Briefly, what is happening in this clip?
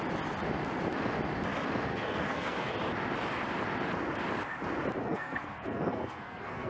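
Wind and road noise on a bike-mounted camera's microphone while riding, with cars overtaking close alongside.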